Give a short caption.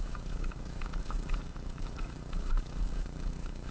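Mountain bike rolling down a loose gravel and rock trail: tyres crunching over stones and the bike rattling with many sharp clicks, under a low wind rumble on the microphone.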